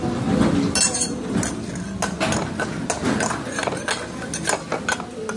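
A small metal spoon clinking and scraping in a miniature stainless-steel bowl: a string of light, irregular clinks as it is stirred.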